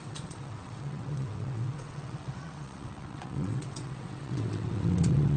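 A motor vehicle's engine running close by, a steady low hum that grows louder about four and a half seconds in as it nears. A few short sharp clicks sound over it.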